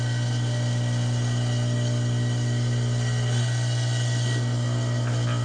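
Small electric power tool at a jeweler's bench running at a steady speed: an even motor whir with a strong low hum that holds constant throughout.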